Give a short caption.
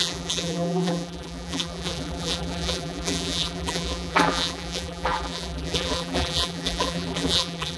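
Wooden spatula stirring and scraping butter and sugar around a stainless steel pot, with irregular scrapes and taps against the metal over a light sizzle of butter melting in the hot pan.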